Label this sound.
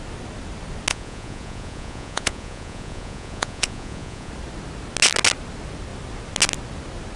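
clicks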